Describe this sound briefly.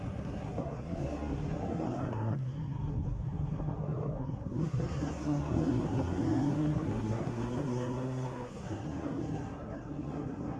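Motorcycle engine pulling up a steep road in low gear, its pitch shifting with the throttle.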